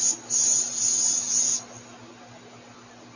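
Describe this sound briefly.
Airbrush spraying paint in short hissing bursts as the trigger is pressed and released.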